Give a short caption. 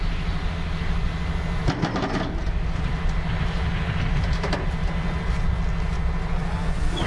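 Heavy diesel engine idling steadily.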